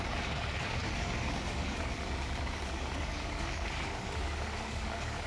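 Loaded truck's diesel engine running, a steady low rumble under an even hiss.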